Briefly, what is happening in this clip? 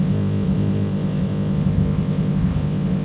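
A steady low mechanical hum from running machinery, even and unchanging.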